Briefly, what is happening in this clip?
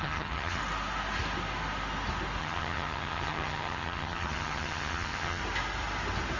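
Syrup filling line running: a steady mechanical hum of the conveyor and machinery, with a few short clicks and knocks scattered through it.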